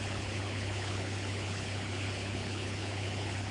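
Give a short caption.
Boat motor running steadily with water rushing past the hull.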